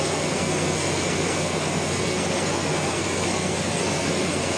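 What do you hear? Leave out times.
Steady machinery drone with a constant low hum, unchanging in level and pitch throughout.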